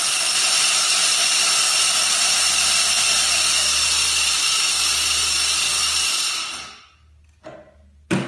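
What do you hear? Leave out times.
Electric drill spinning a Toro GreensMaster Flex 21 reel backward against its bedknife during backlapping: a steady drill whine together with the noise of the reel blades grinding on the bedknife through lapping compound.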